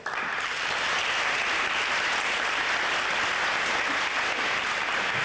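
A seated group of people applauding, the clapping starting suddenly about half a second in and then keeping up steadily.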